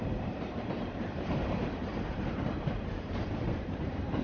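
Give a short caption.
Hanshin electric train pulling out and passing close by, its motors' whine rising in pitch as it gathers speed. Its wheels clack over rail joints as the cars go past, and the sound grows louder through the passage.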